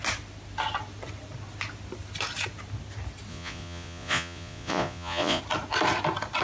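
Trading cards and plastic card sleeves being handled as cards are sleeved: a series of light clicks and rustles, scattered at first and coming closer together in the last few seconds.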